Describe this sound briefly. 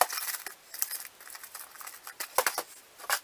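Cardboard panels handled and packing tape pressed down on them.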